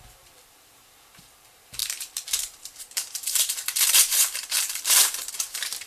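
Foil wrapper of a Panini Prizm basketball card pack being torn open and crinkled: a rapid crackling run that starts about one and a half seconds in and dies away about a second before the end.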